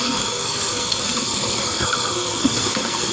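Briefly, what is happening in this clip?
Kitchen faucet running steadily into the sink during dishwashing.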